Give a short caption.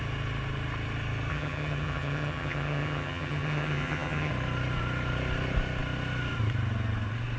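Suzuki KingQuad 750 ATV's single-cylinder engine running under way, its revs rising and falling.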